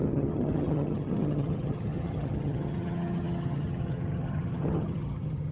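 A motor vehicle's engine running with a steady low hum, after about a second of rushing noise.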